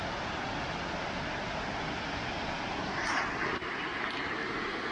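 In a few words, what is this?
waterfall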